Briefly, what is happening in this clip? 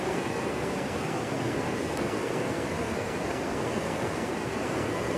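Steady rushing of flowing canal water.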